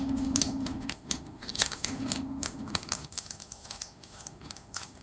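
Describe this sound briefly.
Plastic sleeves around banknote bundles crinkling and clicking as they are handled, a quick irregular run of light crackles and taps.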